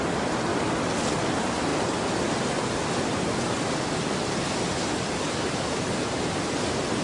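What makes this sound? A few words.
wind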